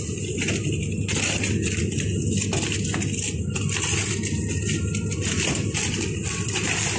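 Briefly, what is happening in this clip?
Supermarket ambience: a steady low hum with irregular crackling and rustling throughout.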